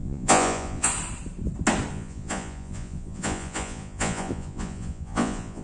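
Sheet-metal casing of a microwave oven being handled, giving a series of sharp metallic knocks and clanks at irregular intervals, the loudest about half a second in.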